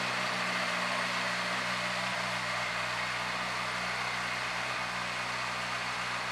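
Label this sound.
motorcycle engine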